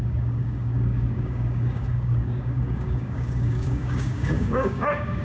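A dog barking a few short, sharp barks about four and a half seconds in, the last one the loudest, as dogs wrestle in play. A steady low hum runs underneath.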